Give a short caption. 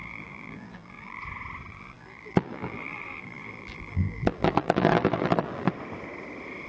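Fireworks at a distance.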